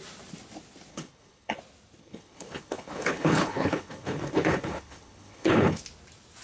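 Plastic driver's door trim panel being worked loose and lifted off the door: small scattered clicks, then a stretch of rattling and scraping about two and a half to four and a half seconds in, and one sharp knock about five and a half seconds in.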